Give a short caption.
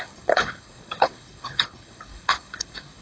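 A few scattered knocks and clicks.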